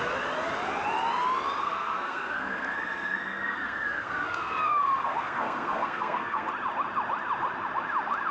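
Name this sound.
police siren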